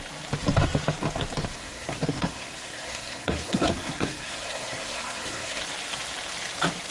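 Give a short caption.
Food sizzling steadily in a pot on the stove.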